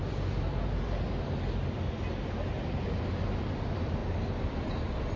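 Steady road traffic noise: a continuous low rumble of passing vehicles with a hiss above it.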